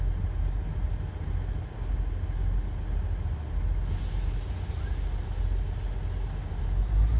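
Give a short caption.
GWR Class 158 diesel multiple unit idling.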